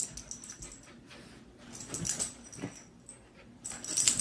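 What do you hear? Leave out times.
Puppies wrestling on a blanket-covered bed, vocalising as they play, with irregular bursts of scuffling and rustling as they tumble.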